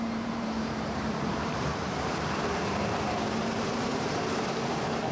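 A city bus running close by on a street: a steady low hum over even traffic noise.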